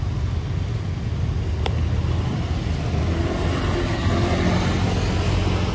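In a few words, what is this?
motor vehicle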